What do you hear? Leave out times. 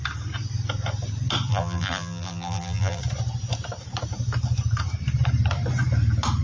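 Plastic wiring connectors on an electric bicycle's controller being pulled apart by hand: scattered sharp clicks and small rattles of the wires.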